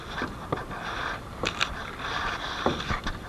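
Kayak paddle blades dipping into and pulling through the water, making irregular short splashes with water swishing against the plastic hull between strokes.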